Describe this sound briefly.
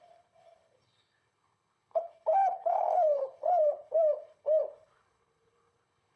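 Spotted dove (derkuku) cooing in the 'kuk 3' style.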